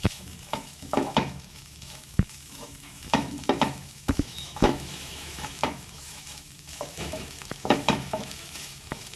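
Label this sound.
stirring pan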